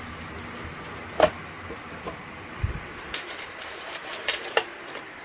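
Kraft cardstock box being handled and pressed by hand: faint rustling with scattered light ticks and scrapes, the sharpest tick about one and a half seconds in and a cluster of them a little past the middle.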